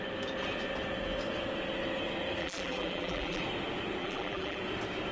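Lionel O-gauge model train with hot metal cars running along the track: a steady mechanical hum, with one sharp click about two and a half seconds in.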